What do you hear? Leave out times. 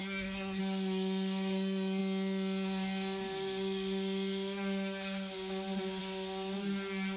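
Cordless oscillating multi-tool starting up.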